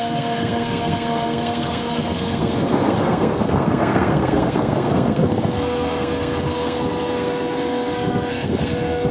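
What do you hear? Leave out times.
Self-propelled forage harvester chopping maize: a steady machine drone with a high, even whine on top.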